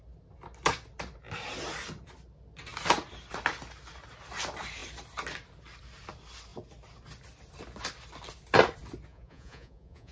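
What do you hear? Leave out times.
Cardstock being cut and handled on a rotary paper trimmer: paper rustling and sliding, with clicks of the cutting head and trimmer and several sharp knocks.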